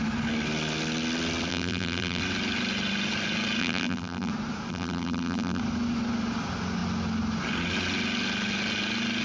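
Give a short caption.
Ford Ranger's WL-T turbodiesel heard at the tailpipe while driving on the road.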